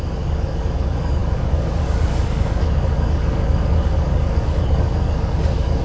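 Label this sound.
bus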